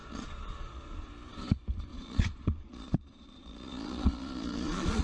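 Yamaha YZ125 two-stroke dirt bike engine running under the rider, its pitch easing off in the middle and rising again as the throttle opens near the end, with a few sharp knocks along the way.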